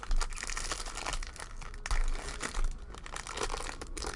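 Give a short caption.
Foil wrappers of 2021 Bowman Draft baseball card packs crinkling and tearing as packs are ripped open by hand.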